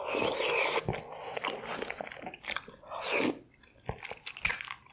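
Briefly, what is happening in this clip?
Close-miked eating sounds: biting and chewing soft-boiled eggs and onions in thick sauce, with many sharp mouth clicks and smacks between bites.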